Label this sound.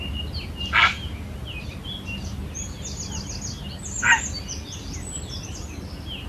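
birds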